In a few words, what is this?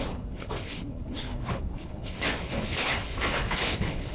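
handling noise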